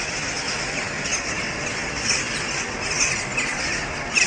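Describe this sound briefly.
Calls of a large flock of birds in flight: short, sharp high calls scattered over a steady hiss.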